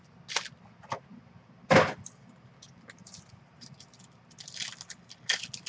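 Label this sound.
foil wrapper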